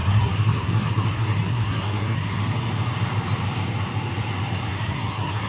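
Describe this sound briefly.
Passenger train's coaches rolling away on the rails, a steady low hum under the running noise, fading steadily as the train recedes.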